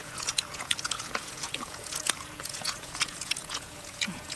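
People eating crispy batter-fried chicken legs with fresh herbs: irregular crisp clicks and crackles of chewing and tearing the fried pieces and snapping herb stems.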